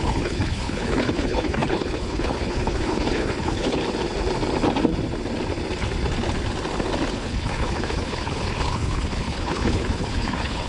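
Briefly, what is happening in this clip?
Wind buffeting the action camera's microphone as a low, steady rumble, mixed with a mountain bike's tyres rolling and crunching over a loose gravel and stone track.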